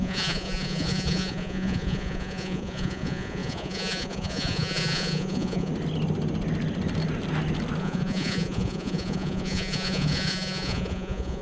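Fishing reel whirring and clicking in about five bursts of half a second to a second each, as a hooked fish is fought on the rod. A steady low hum runs underneath.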